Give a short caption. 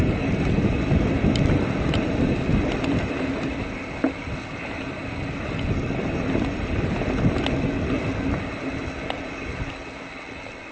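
Mountain bike rolling down a dirt trail: a steady rumble of tyres on dirt with scattered clicks and rattles from the bike, plus wind on the microphone.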